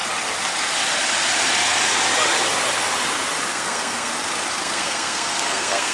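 A motor vehicle passing close by: engine and road noise swell to a peak about two seconds in, then fade away.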